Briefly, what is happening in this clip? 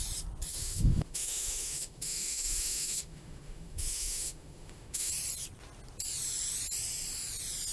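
Aerosol spray paint can hissing in a series of short and longer bursts as a tag is written, the hiss wavering as the nozzle moves.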